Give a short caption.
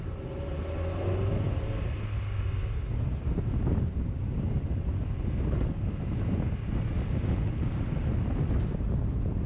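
Road traffic rumble with wind buffeting the microphone.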